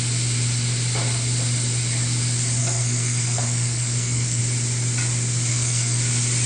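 Shrimp, steak and chicken sizzling on a teppanyaki griddle, an even hiss over a steady low hum, with a few faint taps of the chef's spatula early in.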